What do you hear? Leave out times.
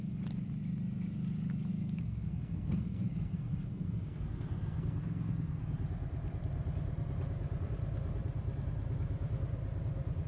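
A motor vehicle engine running steadily, heard from on or in the moving vehicle.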